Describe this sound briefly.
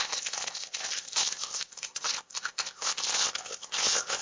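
Foil trading-card pack wrappers being torn open and crumpled.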